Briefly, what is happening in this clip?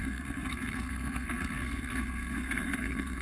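Wind buffeting an action camera's microphone over the steady noise of mountain bike tyres rolling on a gravel track.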